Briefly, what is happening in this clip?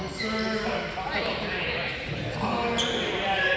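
Badminton doubles rally: rackets hitting the shuttlecock in a string of sharp cracks at irregular intervals, with shoes squeaking on the court floor.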